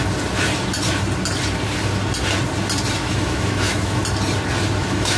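Pork strips, onion and bell pepper sizzling in a wok while a spatula tosses them, with irregular short scrapes of the spatula against the metal pan over a steady sizzle.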